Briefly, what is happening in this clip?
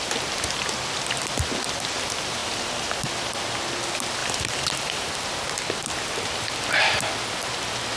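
Wet snow falling: scattered, irregular sharp ticks of flakes and drips striking over a steady hiss.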